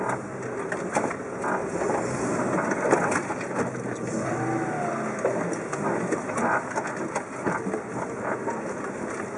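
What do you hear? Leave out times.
A four-wheel drive's engine running at low revs, heard from inside the cabin as the vehicle crawls over creek-bed rock, with the crunch and knock of tyres and suspension on stone.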